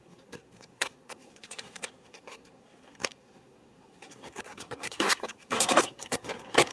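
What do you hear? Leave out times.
Metal parts of a vintage gas stove clinking and clanking as they are handled: burner parts lifted off the cooktop and oven parts moved about. The knocks and rattles come at irregular moments.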